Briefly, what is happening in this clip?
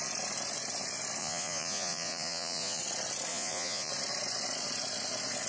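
A plaster spray gun fed by a PFT G4 plastering machine blasting render onto a wall, a steady loud hiss of compressed air with machinery running underneath.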